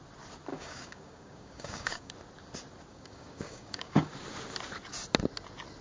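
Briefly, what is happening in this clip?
Handling noise from a handheld camera: a few scattered soft knocks and rustles over quiet room tone.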